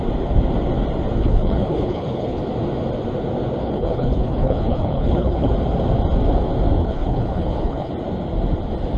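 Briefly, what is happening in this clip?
Sea surf washing and breaking against coastal rocks, mixed with wind rumbling on the microphone: a steady low wash that swells louder now and then.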